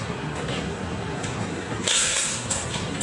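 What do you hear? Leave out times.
Instant noodles being slurped and eaten from a wok.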